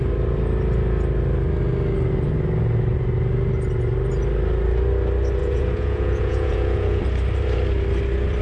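UTV engine and drivetrain running steadily under way, with a slightly wavering whine and light rattling; the sound fades up from silence at the start.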